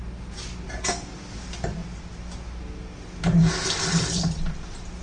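Soup being slurped from a spoon: one short wet slurp about three and a half seconds in, lasting about a second, after a light click about a second in.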